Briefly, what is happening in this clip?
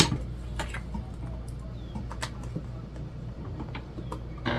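Electric sewing machine top-stitching through vinyl.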